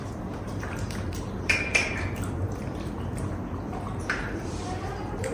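A monkey eating: soft wet smacking with two sharp clicks about one and a half seconds in and a brief high chirp about four seconds in.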